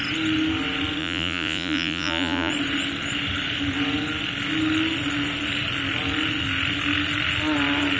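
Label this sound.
frogs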